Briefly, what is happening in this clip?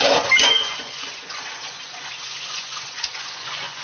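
Kitchen cooking sounds.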